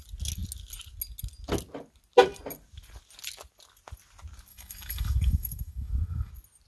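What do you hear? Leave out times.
Car keys jangling and rattling, with handling clicks and knocks as someone climbs out of a parked car.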